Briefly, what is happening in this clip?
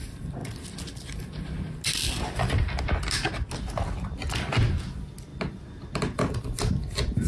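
Small scattered clicks and taps of a screwdriver on screws and of plastic laptop parts and cable connectors being handled while the motherboard is freed.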